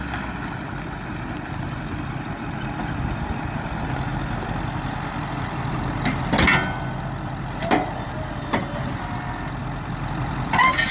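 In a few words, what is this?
truck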